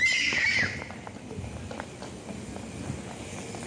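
A young child's high-pitched squeal, held for under a second near the start, then faint light running footsteps on paving stones.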